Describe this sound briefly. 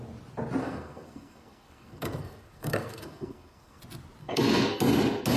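Hammer blows on a metal tool held against a rusty gear and shaft clamped in a bench vise.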